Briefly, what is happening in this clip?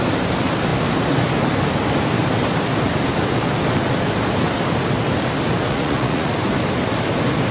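Waterfall rushing, a steady, even noise that stays the same throughout with no distinct splashes or changes.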